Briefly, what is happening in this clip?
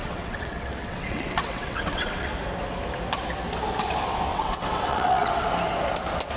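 Badminton play in a large hall: irregular sharp clicks of rackets striking shuttlecocks on this and nearby courts over a steady low hum.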